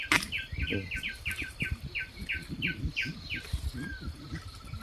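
Forest chirping: a steady run of short falling notes, about three a second, which pauses about four seconds in as a faint, fast, even trill begins. About a third of a second in comes a sharp snap, the loudest sound, with rustling of plants being handled as bamboo shoots are broken off.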